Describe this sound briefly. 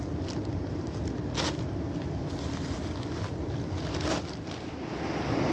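A boat's motor running steadily under wind on the microphone and the wash of water, with a few sharp clicks and knocks.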